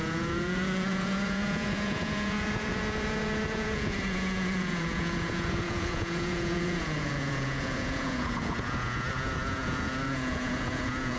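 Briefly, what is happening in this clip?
Rotax 125cc single-cylinder two-stroke kart engine heard onboard at racing speed, its pitch climbing on the straights and dropping off into the corners several times over.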